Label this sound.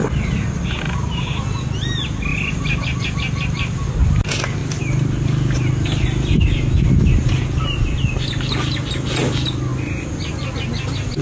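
water splashing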